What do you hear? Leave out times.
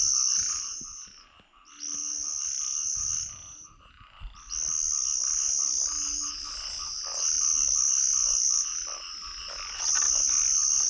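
Chorus of frogs calling.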